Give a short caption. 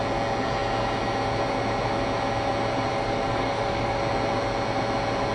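Heat gun running steadily, its fan blowing hot air with a constant hum, while the solder paste on a surface-mount board reflows.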